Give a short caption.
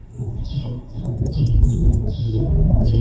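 Computer keyboard keys clicking now and then as text is typed and deleted.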